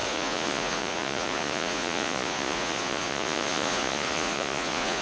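Fast, shallow mountain stream running over rocks through riffles: a steady, even rush of water.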